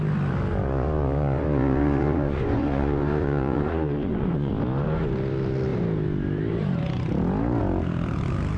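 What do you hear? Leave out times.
Small pit bike engine running at full race pace.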